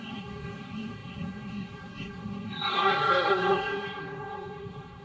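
Departing passenger train running with a steady low rumble; about two and a half seconds in, its locomotive horn sounds one long multi-tone blast of about two seconds that fades away.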